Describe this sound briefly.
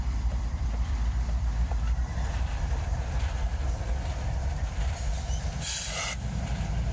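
Norfolk Southern diesel-electric locomotives passing close by, engines running with a steady heavy rumble and wheels rolling on the rails.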